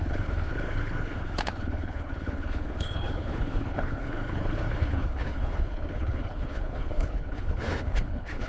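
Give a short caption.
Hero XPulse 200's single-cylinder engine running as the bike rides over a muddy, rocky trail, its note rising and falling. A few sharp knocks and clatter come through along the way.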